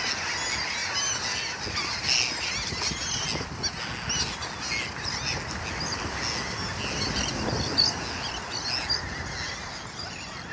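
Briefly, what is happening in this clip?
A feeding flock of gulls calling constantly and overlapping as the birds dive on a school of fish. Under them runs a steady wash of surf.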